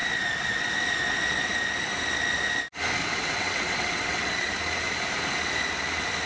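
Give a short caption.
Electric food processor running at speed, its chopping blade grinding raw pork chunks into a fine paste. The motor gives a steady high whine, broken by three brief gaps, with its pitch shifting slightly after each.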